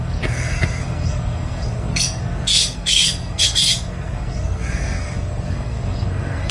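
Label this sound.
black francolin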